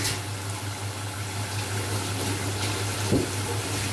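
Chicken keema gravy bubbling as it simmers in a pot on the stove, over a steady low hum. There is a short knock a little past three seconds in.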